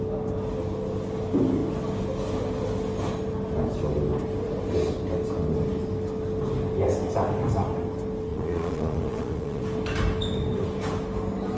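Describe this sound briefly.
A steady hum with a few scattered knocks and faint murmurs over it.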